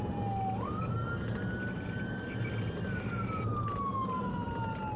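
Police car siren in wail mode, heard from inside the pursuing patrol car: its pitch slides slowly down, jumps back up under a second in, climbs gently for a couple of seconds, then slides slowly down again. The car's engine and road noise run underneath.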